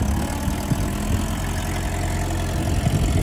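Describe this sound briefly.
Propane-fuelled TCM forklift engine running while the forklift is driven.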